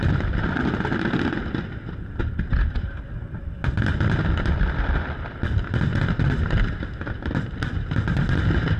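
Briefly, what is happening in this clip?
Aerial fireworks shells bursting in repeated clusters of booms and crackles.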